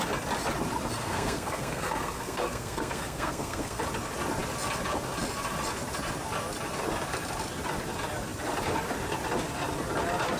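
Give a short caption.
Frick steam traction engine running as it drives slowly by, steam hissing steadily, with a dense clatter of short knocks through it.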